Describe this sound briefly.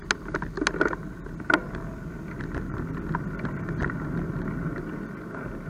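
Wind and road noise from a moving bicycle, with a constant clatter of small clicks and rattles.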